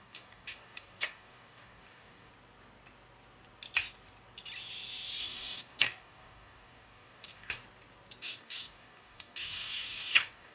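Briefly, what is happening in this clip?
Plastic clicks and clacks of a Rubik's Snake's wedge segments being twisted into new positions, irregular and spread out.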